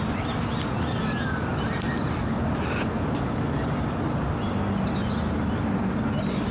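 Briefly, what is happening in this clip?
Dawn chorus of many Australian birds calling and singing over a steady low rumble.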